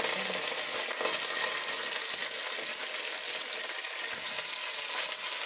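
Raw mutton pieces sliding from a plate into hot oil and browned onions in a pot, sizzling steadily as the meat starts to fry.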